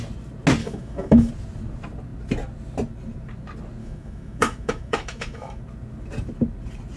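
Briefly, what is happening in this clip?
Handling of a trading-card box and clear hard plastic card cases.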